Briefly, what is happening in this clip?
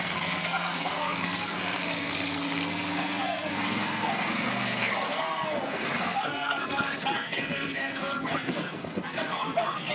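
Monster truck engine running as the truck drives across the grass arena.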